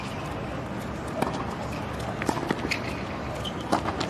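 Tennis rally: a ball struck by racquets, giving sharp pops roughly a second or so apart, over steady background noise.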